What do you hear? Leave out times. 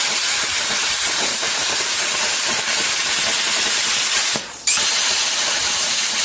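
CUT60 air plasma cutter cutting steel: a loud, steady hiss of the arc and air jet, stopping and restarting several times with short pauses between cuts.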